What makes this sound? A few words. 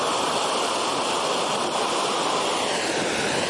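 waterfall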